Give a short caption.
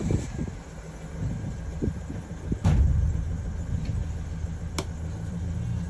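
Knocks and handling noise as the camera is set down.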